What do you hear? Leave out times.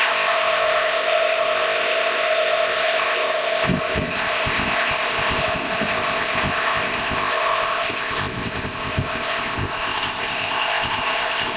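F3C-class radio-controlled model helicopter hovering and flying low.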